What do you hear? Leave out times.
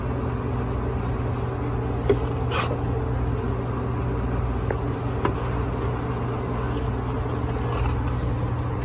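Steady low hum of kitchen equipment under light scraping and clicking as a metal scoop and gloved hands spread shredded chicken on a sandwich roll.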